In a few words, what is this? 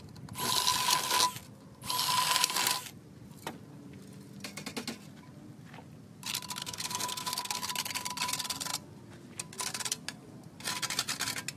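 drill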